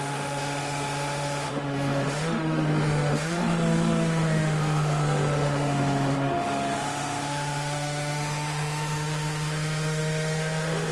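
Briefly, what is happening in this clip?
The straight-six engine of a race-prepared 1989 BMW 325i E30, heard from inside the cabin, pulling hard with its pitch climbing steadily.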